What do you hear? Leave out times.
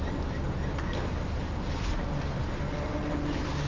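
Motor-driven stone edge-runner mill running: a large vertical millstone rolling round its circular stone bed, a loud, steady mechanical noise with a few brief clicks.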